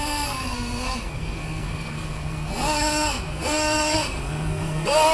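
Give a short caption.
Small two-stroke glow engine of a 1/8-scale nitro RC car revving up and down as the car accelerates and slows.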